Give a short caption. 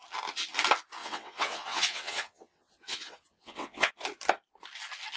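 A yellow 160 latex modelling balloon squeaking and rubbing under the fingers as it is twisted into a banana.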